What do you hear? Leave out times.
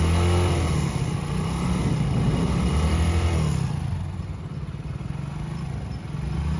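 Freshly rebuilt Hero motorcycle single-cylinder four-stroke engine running after new timing-chain kit and top-end work, which the mechanic says now sounds very good.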